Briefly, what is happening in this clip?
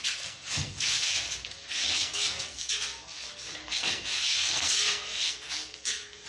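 Irregular rubbing and scraping strokes from hands working overhead at a ceiling fan mount, handling the cable and brushing the foil-faced ceiling insulation.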